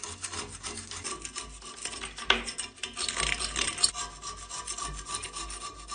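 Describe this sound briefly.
Steel chisel scraping and chipping thick rust scale off an antique cleaver's iron blade: a long run of short, gritty, irregular scrapes as the crust flakes away.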